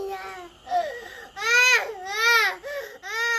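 A young child crying in a run of high, rising-and-falling wails, the three loudest coming one after another in the second half.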